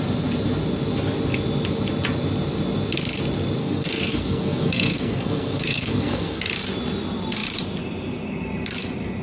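Ratchet wrench clicking in short back-and-forth strokes, about one a second and starting about a third of the way in, as bolts are run down on a Ford flathead V8 block.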